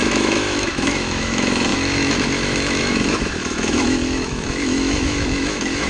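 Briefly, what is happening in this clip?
Honda dirt bike engine running under the rider, its revs rising and falling with the throttle over the trail.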